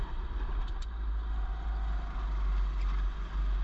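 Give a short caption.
Racing go-kart engine running under throttle, its pitch slowly rising and falling as the kart accelerates and brakes, with other karts running nearby. Heard from a helmet chin-mounted camera, with heavy wind rumble on the microphone.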